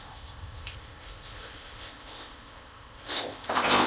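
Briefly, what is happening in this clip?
Rummaging through tools off-camera: hard objects clattering and knocking together in several bursts, with quieter stretches between them.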